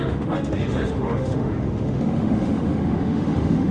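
A van's engine and tyres giving a steady low rumble, heard from inside the cabin while it drives along a road.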